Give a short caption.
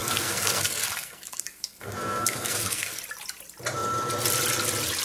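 Panasonic NA-F180P7T 18 kg top-load washing machine in its wash cycle with a king-size comforter.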